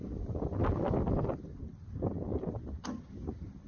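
Wind buffeting the camera microphone, swelling in the first half, with two short knocks near the end.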